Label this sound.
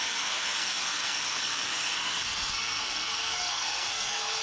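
angle grinder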